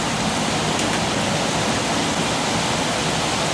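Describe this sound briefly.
Steady road-traffic noise with the low hum of a running engine underneath.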